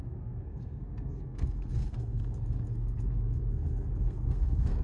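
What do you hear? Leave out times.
Steady low rumble of tyre and engine noise heard from inside a moving car.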